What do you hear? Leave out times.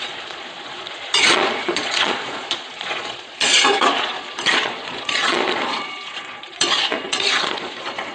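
A spatula scraping and knocking against a metal kadai as a thick, wet vegetable curry is stirred, in irregular strokes.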